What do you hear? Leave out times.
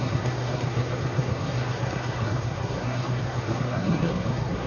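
Steel bowls and a lid clinking, and a metal spatula knocking and scraping in a wok, over a steady low hum.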